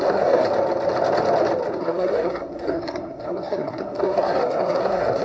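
Electric sewing machine sewing a straight stitch forward: a steady motor whine with rapid needle strokes. It eases off briefly about halfway and then picks up speed again.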